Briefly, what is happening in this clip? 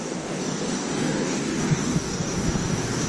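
Steady rush of water pouring through a dam spillway, even and unbroken.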